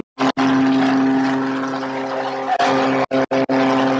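An arena goal horn sounds one long, steady blast over a cheering crowd, marking a home goal. The sound cuts out briefly near the start and a few times just after three seconds in.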